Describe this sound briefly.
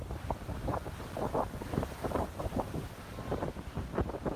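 Wind buffeting the microphone in uneven gusts, over the rush of heavy surf breaking in whitewater.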